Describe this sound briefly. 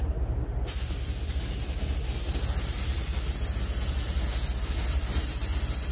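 Gravity-feed paint spray gun spraying black paint onto a truck door: a steady hiss of compressed air and atomised paint, with a low hum underneath.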